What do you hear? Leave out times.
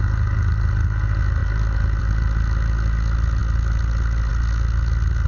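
Soviet M-62 sidecar motorcycle's flat-twin engine running under way on the road.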